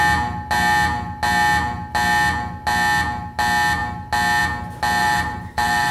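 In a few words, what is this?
alarm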